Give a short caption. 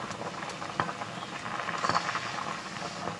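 Nettle leaves boiling in liquid in a black iron wok over a wood fire: a steady bubbling with many small scattered clicks and a few sharper ones.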